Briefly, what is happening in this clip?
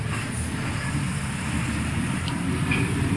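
Steady low rumble of an ordinary bus's engine and road noise heard from inside the moving bus.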